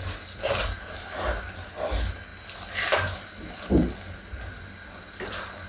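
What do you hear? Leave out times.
Silicone spatula stirring a wet curry of boiled pigeon peas in a pan.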